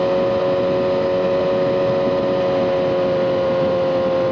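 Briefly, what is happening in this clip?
Motorcycle engine running at a steady cruise, a steady drone that sinks slightly in pitch, over road and wind noise.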